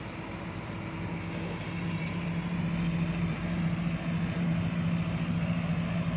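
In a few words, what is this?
tractor engine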